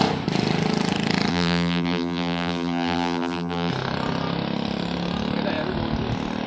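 A steady low mechanical drone with a fast flutter, like a motor running, slowly fading over several seconds. Talk and laughter cut off less than half a second in.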